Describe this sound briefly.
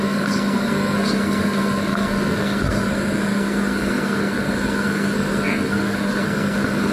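Panasonic inverter microwave oven running with a steady hum, with a couple of faint clicks.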